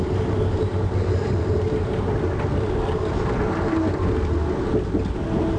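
Amtrak Northeast Regional train heard from inside a passenger coach while moving: a steady rumble of the wheels on the rails with a constant hum over it.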